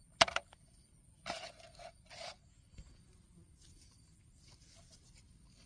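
A sharp knock on a thin plastic container as a large beetle grub is dropped into it, followed by two short scraping rustles. After that comes faint rustling from a gloved hand digging in loose soil.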